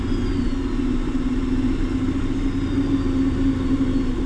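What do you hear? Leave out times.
Claas Axion 850 tractor's six-cylinder diesel engine running at a steady pace under load while towing a slurry tanker. It is heard from outside the cab, with the rumble of the moving rig underneath.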